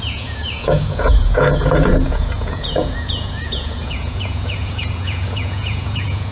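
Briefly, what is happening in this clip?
Songbirds singing short notes repeated in quick phrases, over a steady background hiss and low rumble.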